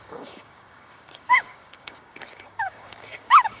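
A dog whining in three short, high cries that fall in pitch, the last one the loudest.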